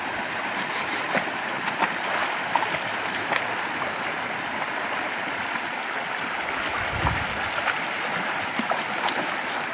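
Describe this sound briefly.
Shallow creek water running over rocks.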